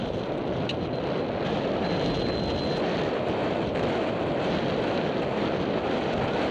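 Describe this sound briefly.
Wind buffeting the microphone of a helmet camera as the horse gallops, a steady loud rushing noise.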